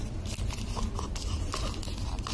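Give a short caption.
Plastic packaging crinkling and tearing as wireless earbuds are unpacked from a cardboard box, with scattered light clicks and taps as the earbuds are handled, over a steady low hum.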